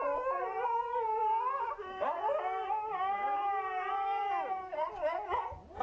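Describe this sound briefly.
Two Siberian huskies howling together in a long duet, their wavering, overlapping howls sliding up and down in pitch with only brief breaks for breath.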